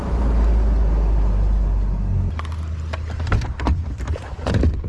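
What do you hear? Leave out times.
Bass boat under way: outboard motor running with a steady low rumble, water rushing and wind buffeting the microphone.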